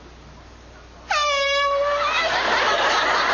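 A handheld air horn blasts once, suddenly, about one and a half seconds in, sounded close behind a man's head as a prank scare. The short, loud blare gives way to a loud, even rush of noise.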